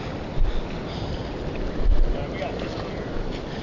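Flowing river water around wading legs, a steady rushing noise, with wind buffeting the microphone in low rumbling bumps about half a second and two seconds in.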